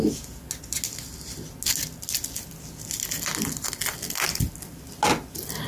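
Scissors snipping and packaging crinkling and tearing as a new metal watch bracelet is unwrapped: a scatter of small sharp snips and rustles.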